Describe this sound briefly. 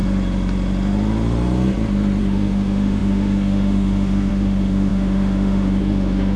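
Honda CBR600RR sport bike's inline-four engine idling steadily.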